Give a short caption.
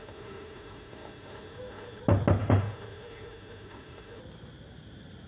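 Crickets chirring steadily, with a few sharp knocks over it.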